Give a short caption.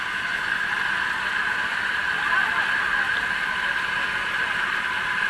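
A steady, even drone that does not change, with a few faint voices from the gathered crowd.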